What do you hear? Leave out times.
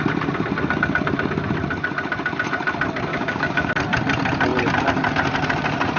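Several two-wheel walking tractors with single-cylinder diesel engines chugging steadily as they pull loaded trailers past.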